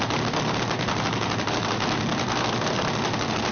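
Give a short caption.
Top Fuel dragster's supercharged nitromethane-burning Hemi V8 idling during a pit warm-up, very loud and steady, with no revving.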